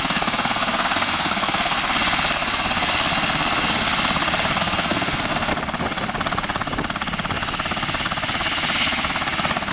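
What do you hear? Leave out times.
Sikorsky H-60 Black Hawk helicopter running with its main rotor turning: a loud, steady mix of rotor noise and turbine whine from its twin turboshaft engines.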